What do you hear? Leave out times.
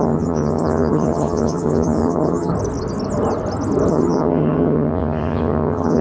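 Small birds twittering high and fast in the background, in two long stretches, over a loud, uneven low rush of outdoor noise.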